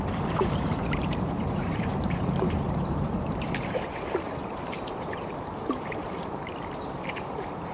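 Lake water lapping and trickling gently at the shore. A low rumble underneath drops away about halfway through, and faint scattered ticks sound on top.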